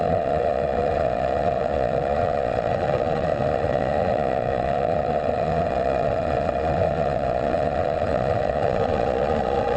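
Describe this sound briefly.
Motorcycle engine running steadily at cruising speed, its hum drifting slightly in pitch, over steady tyre and wind noise from riding a gravel road.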